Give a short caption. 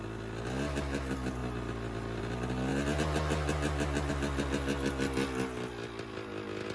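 1974 Can-Am 125 Pro Circuit dirt bike's two-stroke single-cylinder engine, fitted with a spark-arrestor muffler, run for a stationary sound-level test.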